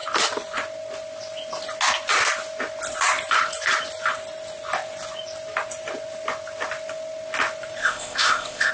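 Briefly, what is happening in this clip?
Close-miked chewing and crunching of fried chicken with the microphone held at the lips.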